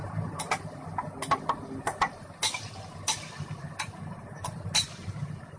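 A metal spoon knocks and scrapes against a bowl and a cooking pot as tomato paste is spooned in and stirred. About a dozen sharp, irregular clicks sound over a low steady hum.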